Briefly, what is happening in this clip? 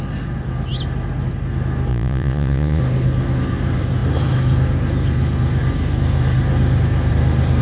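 Diesel engine of a CSX GE freight locomotive running under power as the train approaches, a steady low drone that grows steadily louder.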